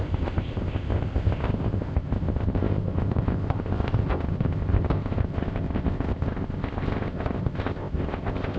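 Wind buffeting the microphone: a loud, steady rumble with constant crackling gusts.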